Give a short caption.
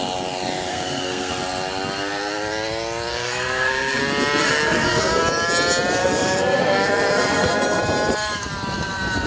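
GoPed GSR 46R's small two-stroke engine at high revs.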